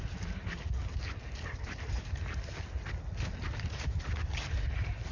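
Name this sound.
sheep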